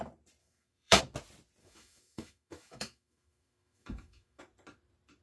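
Irregular short knocks and clinks of metal valve parts and hand tools being handled, the loudest about a second in.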